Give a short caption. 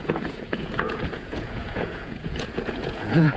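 Mountain bike rolling down a rocky trail: tyres crunching over volcanic rock and pine needles, with rattling and knocks from the bike and wind on the microphone.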